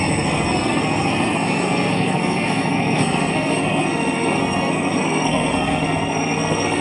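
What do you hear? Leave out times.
Front-loading washing machine on its final spin: the drum turning at speed with a steady motor hum, a rumble from the drum and a fixed high-pitched whine.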